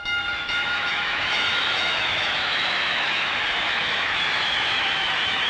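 Fire alarm ringing steadily at a high pitch. It takes over as a held orchestral note fades out in the first second or so.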